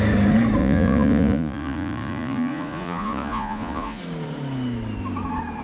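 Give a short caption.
Turbocharged Toyota 3TC engine of a Lotus 7 kit car running hard on throttle while the car spins donuts, with tyres squealing.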